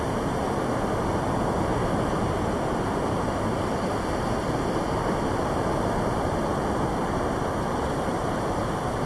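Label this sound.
noise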